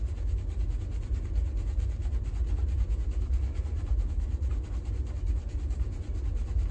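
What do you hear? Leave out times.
Fingers vigorously scrubbing shampoo lather into wet hair and scalp, a continuous fast rubbing of hands through the foam, with a steady low rumble underneath.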